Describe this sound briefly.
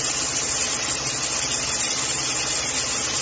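Industrial programmable pattern sewing machine running steadily as it stitches thick polyester lifting-sling webbing: an even mechanical hum with a steady high hiss.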